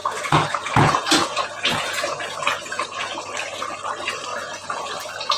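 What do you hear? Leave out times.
Chicken curry bubbling and sloshing in a clay pot as it is stirred with a wooden spatula. Scattered clicks run through it.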